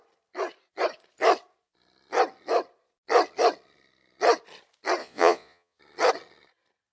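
A dog barking, about a dozen short single barks, several coming in quick pairs, with brief pauses between.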